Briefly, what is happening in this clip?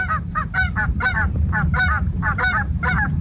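Geese honking.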